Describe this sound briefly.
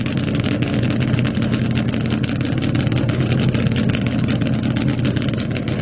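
1964 Ford Falcon race car's engine idling steadily.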